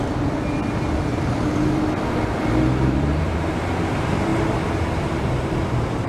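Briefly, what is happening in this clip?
Steady city street traffic noise with engine hum, as a monorail train passes on its elevated track overhead.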